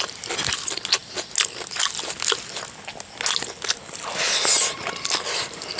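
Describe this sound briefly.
Close-up eating sounds of a person eating chicken curry and rice by hand.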